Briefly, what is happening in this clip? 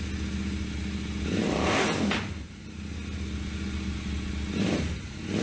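Royal Enfield 650's 648 cc parallel-twin engine breathing through a Motowings (MW) Trident aftermarket exhaust.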